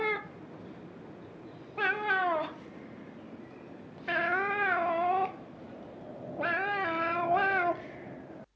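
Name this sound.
cat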